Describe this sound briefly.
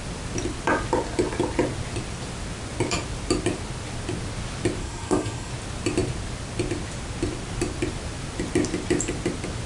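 Spoon stirring and beating a thick sour cream sauce in a glass bowl.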